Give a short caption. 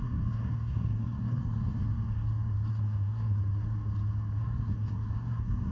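Snowmobile engine running at a steady cruise, heard from the rider's seat, its pitch dipping and rising slightly a few times as the throttle changes.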